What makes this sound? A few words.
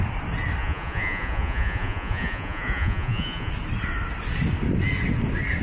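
bird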